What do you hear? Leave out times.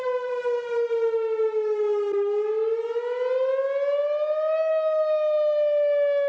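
Warning siren wailing.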